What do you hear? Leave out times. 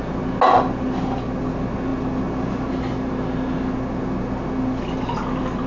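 Sharp knocks from an emptied soup can being tapped and shaken out over a slow cooker.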